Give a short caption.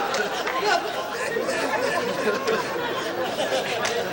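Chatter of many overlapping voices, with no single clear speaker.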